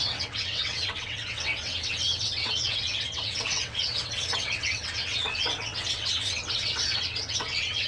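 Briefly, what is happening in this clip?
Gloster canaries chirping and twittering without a break, now and then with a short flutter of wings, over a steady low hum.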